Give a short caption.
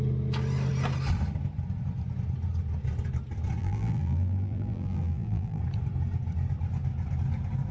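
Cammed V8 pickup truck engines idling loudly, with the throttle revved up and back down several times.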